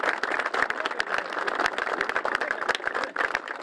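A group of people applauding: dense, steady clapping from many hands.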